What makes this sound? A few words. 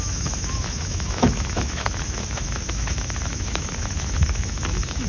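insects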